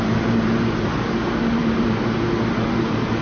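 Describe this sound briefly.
R160B New York subway train pulling out and running off down the tunnel: a steady rumble and hum.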